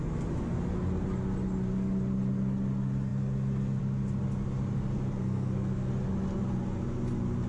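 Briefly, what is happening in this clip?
Ford AU Falcon XR6's inline-six engine heard from inside the cabin under hard track driving, the revs climbing and falling repeatedly through the corners and gear changes.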